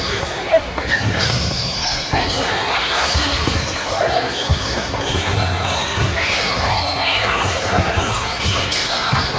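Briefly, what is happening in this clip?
A basketball game on a hardwood gym floor: a ball dribbling, with players' voices calling out throughout, heard in a large gym hall.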